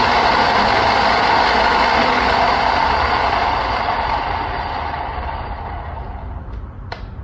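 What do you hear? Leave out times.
Rockwell 24-inch geared-head drill press running steadily.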